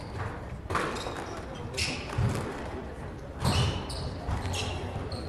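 Squash rally: a series of sharp knocks as the ball is struck by rackets and rebounds off the court walls, with footwork and short shoe squeaks on the wooden floor, echoing in a large hall.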